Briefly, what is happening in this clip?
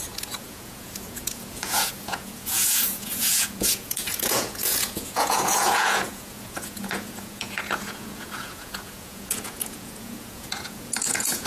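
Brim being trimmed and peeled off a 3D-printed plastic part with a snap-off utility knife: irregular scrapes, small snaps and clicks of thin plastic.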